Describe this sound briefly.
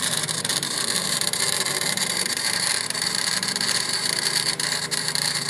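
Mitsubishi CE Lancer's 16-valve four-cylinder engine idling, heard close up in the engine bay, with a steady high hissing noise over the low hum of the idle. The owner suspects the noise comes from the throttle body.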